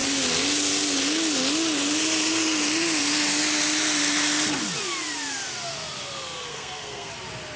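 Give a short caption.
Turbocharged diesel pickup pulling truck at full power down the track. Its turbo whistle climbs steadily to a very high pitch, and the engine note wobbles mid-run.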